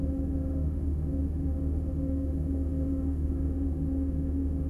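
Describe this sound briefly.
A 2019 Ram ProMaster van's 3.6-litre V6 idling, a steady hum heard from inside the cab, carrying an unexplained under-hood noise that throws no check-engine codes.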